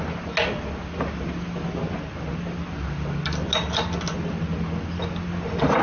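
Small metal parts of the magneto trip mechanism clicking and clinking as they are fitted by hand onto the cast-iron side cover of a McCormick-Deering Type M engine. The clicks come as one sharp click about half a second in, a quick run of three or four around three and a half seconds in, and a louder clink near the end, over a faint steady low hum.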